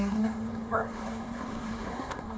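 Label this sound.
garbage truck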